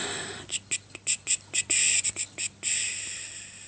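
A breathy exhale fading out, then about a dozen short hissing whispered syllables, as a woman mutters under her breath.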